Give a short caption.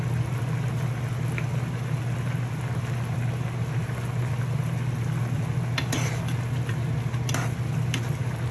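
Food cooking on a stove: a steady hiss over a low hum.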